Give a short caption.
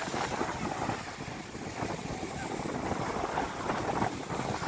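Surf breaking on a pebble beach, with wind buffeting the microphone.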